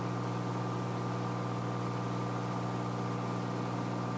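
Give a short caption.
Cessna 182S light aircraft's six-cylinder Lycoming piston engine and propeller running at a steady, unchanging pitch.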